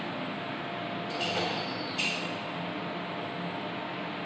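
Steady mechanical hum and hiss, like a running fan, with two brief high rustles about a second and a half and two seconds in.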